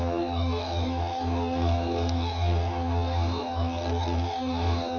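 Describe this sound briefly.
Brush cutter's small engine running at a steady, unchanging speed while trimming grass.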